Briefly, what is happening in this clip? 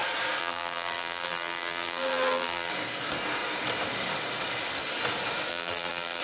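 Milwaukee M18 FUEL 2980-20 cordless angle grinder cutting into rusty metal with a cutoff wheel: a loud, steady grinding rush.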